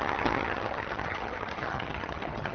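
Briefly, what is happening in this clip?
Badminton rally: sharp cracks of rackets hitting the shuttlecock.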